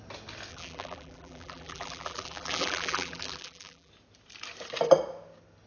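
Foil wrapper of a block of cream cheese crinkling as it is peeled open, loudest about two and a half seconds in. A single dull thud about four and a half seconds in as the soft block drops into a stainless steel mixing bowl.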